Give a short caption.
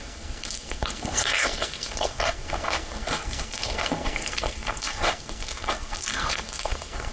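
Close-miked chewing of mouthfuls of mac and cheese mixed with Flamin' Hot Cheetos, with a few sharper clicks of a spoon scooping from a glass bowl.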